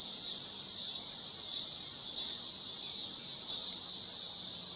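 Steady, high-pitched chorus of insects, an even shrill drone that carries on without a break.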